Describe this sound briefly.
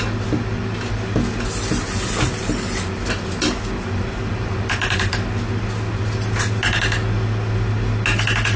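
Light clicks and taps of fondant tools and fingers on a hard countertop as fondant is rolled and cut into circles, coming in short clusters over a steady low hum.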